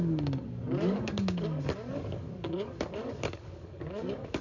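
A car engine revved hard twice, its pitch climbing and falling away, followed by a string of quick short blips of the throttle with sharp pops and crackles from the exhaust.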